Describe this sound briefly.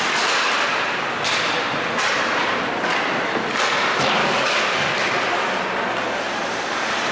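Ice hockey play on an indoor rink: skate blades scraping and carving the ice, and sticks and puck knocking, as repeated sharp scrapes over a steady echoing din.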